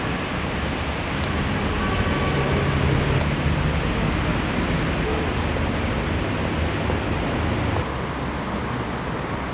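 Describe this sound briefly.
Steady city street noise from passing traffic.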